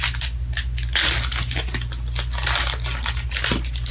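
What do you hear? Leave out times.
Foil wrapper of a baseball card pack crinkling and crackling irregularly as it is handled and torn open.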